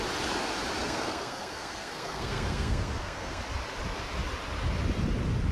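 Small surf washing up onto a sandy beach, a steady hiss. From about two seconds in, wind buffeting the microphone adds a low rumble.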